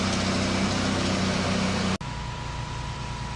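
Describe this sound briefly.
A mechanical power trowel's engine runs loud and steady as it finishes fresh concrete.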